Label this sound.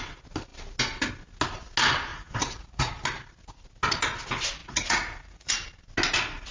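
wrench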